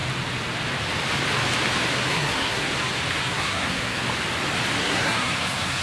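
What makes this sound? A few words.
wind and surf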